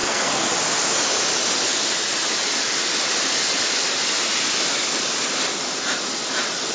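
Steady hiss from a CNC plasma cutting machine, with a few faint ticks near the end.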